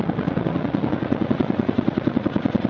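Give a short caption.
Bursts of rapid automatic fire from an AH-1Z Viper attack helicopter's 20 mm three-barrel rotary cannon.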